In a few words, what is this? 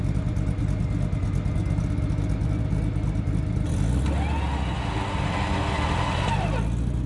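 truck engine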